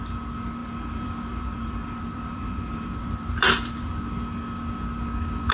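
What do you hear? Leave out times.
Hand snips cutting through perforated metal plumber's tape.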